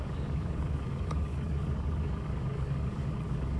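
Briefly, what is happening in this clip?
Car tyre being checked and filled at an air station.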